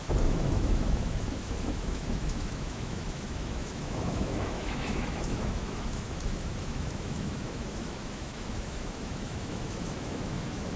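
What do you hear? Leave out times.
Thunderstorm: steady rain with rolling thunder over it, several low rumbles that swell up suddenly.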